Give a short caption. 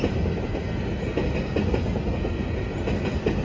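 Covered hopper cars of a grain train passing at speed.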